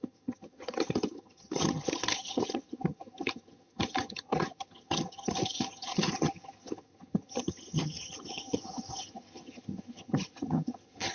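Clear plastic shrink-wrap being torn off a cardboard box and crumpled in the hands: a dense, irregular run of crinkles and crackles.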